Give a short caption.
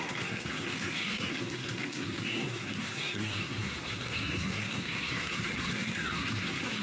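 Soup simmering and sloshing in a metal pot as a metal ladle stirs it, with a few sharp clinks of the ladle against the pot.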